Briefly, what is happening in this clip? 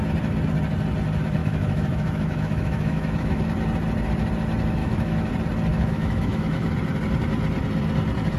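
Microlight trike's engine idling steadily, heard from the pilot's seat, with a constant low hum that stays even throughout.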